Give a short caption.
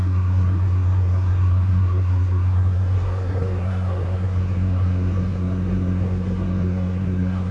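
Tractor diesel engine running steadily under load while planting.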